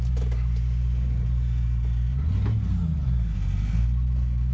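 1998 Land Rover Discovery's engine held at high revs during a burnout on hard dirt, heard from inside the cab. The engine note wavers briefly about two and a half seconds in, then settles again.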